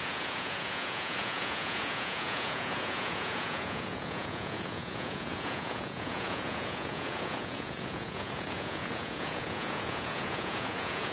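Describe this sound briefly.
CNC plasma torch cutting through 30 mm steel plate: the arc and its gas jet make a loud, steady hiss.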